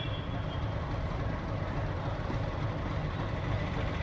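X-class metre-gauge steam locomotive moving slowly, a steady hiss of escaping steam over the low rumble of the engine. A brief high tone fades out about half a second in.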